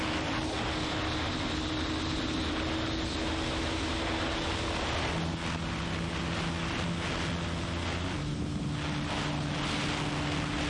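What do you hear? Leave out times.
Bajaj Pulsar NS200's single-cylinder engine at full throttle, climbing through the gears.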